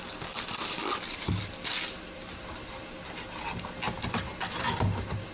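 Cardboard trading-card box being handled and opened on a tabletop playmat: scattered light taps, scrapes and cardboard rustles, with a sharper knock near the end as the box is set down.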